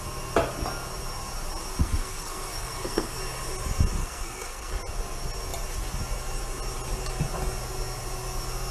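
Electric stand mixer running steadily as it whips chocolate whipped cream, with a few short knocks and clinks of utensils over it.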